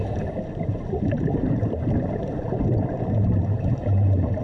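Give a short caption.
Muffled underwater water noise picked up by a submerged camera.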